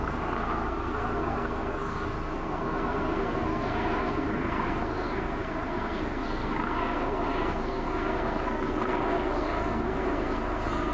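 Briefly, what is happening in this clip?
Small helicopter flying overhead, its rotor and engine making a steady drone.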